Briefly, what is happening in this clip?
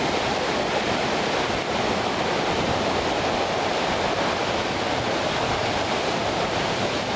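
Steady rush of a large waterfall close by, its spray-laden air also buffeting the microphone.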